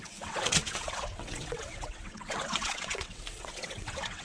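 Water splashing and sloshing against the boat's hull as hooked fish on a line are hauled up the side, with irregular sharper splashes from the fish breaking the surface.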